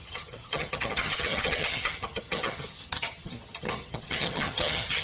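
Irregular metallic clicking and clinking of steel bolts, washers and spacers being handled and fitted under a small engine's mount.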